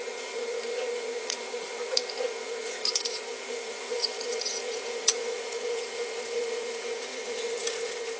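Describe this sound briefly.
Besan pakoras deep-frying in hot oil in a steel kadhai. The oil sizzles and crackles, and a metal spoon clinks and scrapes against the pan, all over a steady machine hum.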